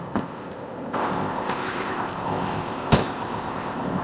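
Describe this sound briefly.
BMX bike riding on a wet concrete skatepark: tyres rolling with a steady hiss, broken by several sharp landing impacts from hops on the banks.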